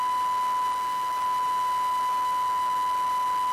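Broadcast line-up test tone on a news feed's audio circuit: one steady, unbroken beep at a single pitch.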